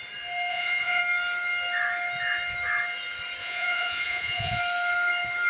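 Handheld electric paint spray gun running with a steady high whine, spraying wood polish; the whine wavers a little as the gun is moved.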